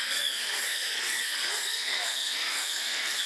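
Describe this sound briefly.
A dolphin squealing in air with its head held out of the water.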